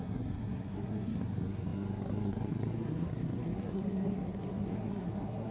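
Steady rush of fast, foaming water through a channel, with a steady low motor hum over it.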